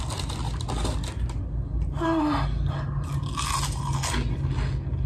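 Close-up chewing of crunchy tortilla chips from nachos, crackling throughout, with a short hum of the voice about halfway through.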